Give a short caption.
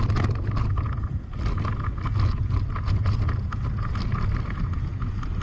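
A mountain bike being ridden at speed, with wind rushing over the camera microphone and the bike rattling and knocking over rough ground.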